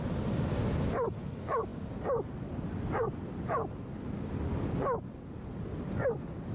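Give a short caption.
Dogs barking over and over in quick runs of two or three barks with short pauses, over the steady rush of surf.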